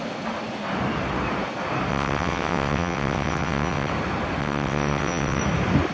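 City street traffic noise heard from a moving bicycle: a steady rush of vehicles and tyres that gets louder about half a second in, with a van close ahead.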